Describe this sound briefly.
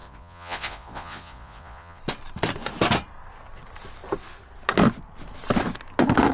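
A portable gas camp stove and its hard plastic carrying case being handled as the stove is unpacked: a string of separate knocks and clacks.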